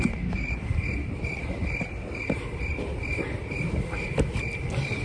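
A high-pitched chirp repeating steadily, a little more than twice a second, with phone handling noise: fabric rubbing and a few sharp knocks, the loudest a little after four seconds and near the end.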